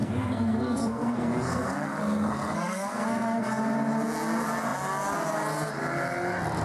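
Several small race-car engines running hard at once in a figure-8 race, their pitches rising and falling as the drivers accelerate and lift.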